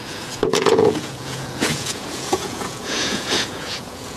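Broken pieces of a plastic car boot floor being handled and pulled at: a sharp click about half a second in, then scattered light knocks and rustling of plastic.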